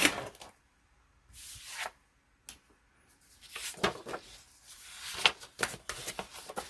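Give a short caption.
Sheets of paper being handled, slid and shuffled over a cutting mat, with a clear acrylic ruler moved and set down among them.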